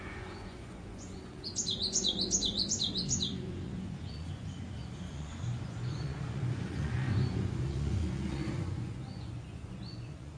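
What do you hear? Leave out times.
Cinereous tit singing.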